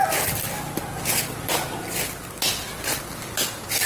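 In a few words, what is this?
rooster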